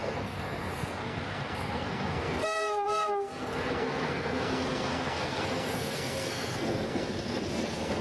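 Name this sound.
passenger train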